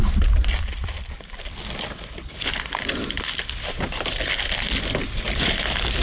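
Dry leaf litter rustling and crackling with many small irregular snaps as the forest floor is disturbed while picking mushrooms, sparse at first and getting busier toward the end.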